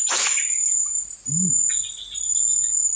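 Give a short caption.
Insects trilling in a high, steady pulsing buzz.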